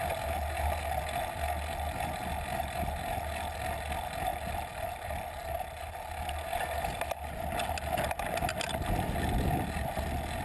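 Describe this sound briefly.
Trek Fuel EX8 mountain bike rolling fast down dirt singletrack, picked up by a camera mounted on the seat post: the knobby rear tyre on dirt and the bike rattling over bumps, under a steady hum.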